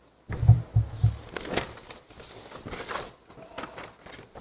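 Sheets of paper being handled and set down at a pulpit lectern, picked up by the lectern microphone. A few low thumps come about half a second in, followed by paper rustling and crinkling with small knocks.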